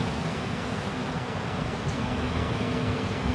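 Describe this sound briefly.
Articulated electric tram running past and turning through a street junction: a steady rumble.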